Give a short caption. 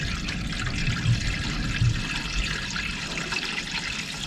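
Coolant poured in a steady stream from a plastic jug into a car's cooling system filler, a continuous splashing trickle of liquid as the system is filled.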